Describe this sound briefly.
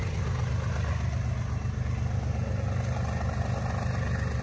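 Diesel locomotives of a BNSF freight train running with a loud, steady low engine rumble.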